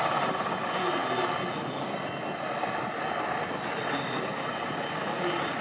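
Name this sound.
helicopter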